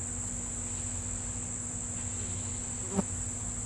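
Steady, high-pitched drone of an outdoor insect chorus, with a single short click about three seconds in.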